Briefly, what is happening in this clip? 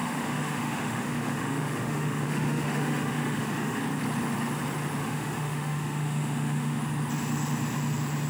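Thai Seng rice combine harvester running steadily while cutting and threshing rice: a constant engine drone with the whir of the threshing machinery.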